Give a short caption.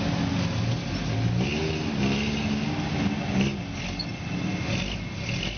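Lifted Toyota pickup's engine revving up and down under load as the truck crawls up a rocky ledge. The pitch rises and falls several times.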